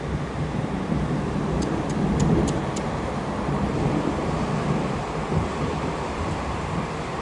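Steady traffic noise from a busy multi-lane highway, a mostly low rush of tyres and engines that swells a little about two seconds in, with a few faint clicks just before and after.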